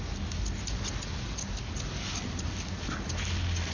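Grooming scissors snipping the hair over a Maltese's eyes: quick, faint, crisp snips, a few a second at an uneven pace.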